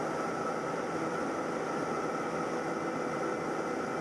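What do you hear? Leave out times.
BMW E90 325i race car's straight-six engine pulling hard under full throttle, its note slowly rising as the car gains speed. Wind and road noise are mixed in, heard from inside the car.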